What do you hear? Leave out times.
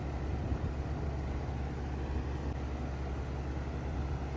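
Carrier Comfort (25HCE) 3-ton heat pump outdoor unit running steadily in heat mode, with the LG scroll compressor's low hum under the rush of the outdoor fan.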